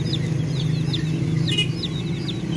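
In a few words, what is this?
chicks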